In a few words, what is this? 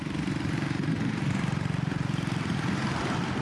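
jet airliner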